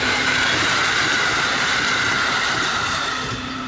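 A vehicle passing close by: a loud, steady rush of noise whose pitch sinks slightly as it goes past.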